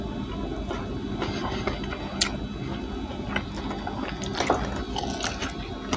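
Crispy fried chicken being torn apart by hand and bitten and chewed: scattered small crackles and clicks, with a couple of sharper ones near the middle. A faint steady hum sits underneath.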